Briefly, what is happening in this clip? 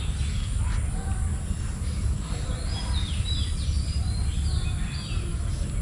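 Small birds chirping in many short repeated calls over a steady low background rumble.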